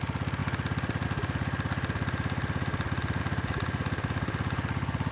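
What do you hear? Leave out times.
Kohler engine on a Howard Gem rotovator running steadily.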